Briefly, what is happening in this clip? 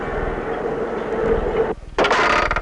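A train running past.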